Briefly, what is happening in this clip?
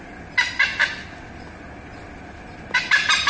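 Oriental pied hornbill calling.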